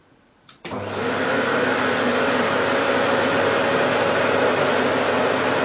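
A 1400-watt Electrolux Bolido cylinder vacuum cleaner starting after a click about half a second in: the motor spins up with a high whine rising over half a second, then runs steadily on its minimum power setting. It starts the moment it gets power because its switch was left in the on position.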